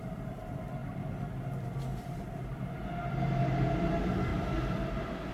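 Double-stack container freight train rolling past: a steady low rumble of cars on the rails with a faint hum, growing louder about three seconds in.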